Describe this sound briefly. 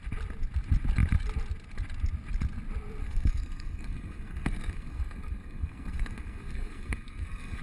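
Mountain bike rolling fast down a dirt forest trail, heard from a camera on the rider: a continuous rumble of tyres on the ground with wind on the microphone. Repeated sharp knocks and rattles come from the bike hitting bumps and roots.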